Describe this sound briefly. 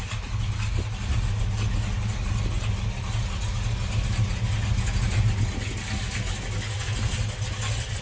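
1972 Chevrolet El Camino's V8 running at idle while parked, a steady low exhaust rumble.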